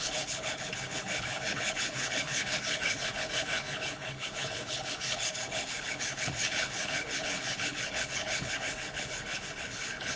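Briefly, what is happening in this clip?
A Wicked Edge diamond stone stroked rapidly back and forth along the M390 steel edge of a Benchmade Nakamura knife blade, a steady gritty scraping.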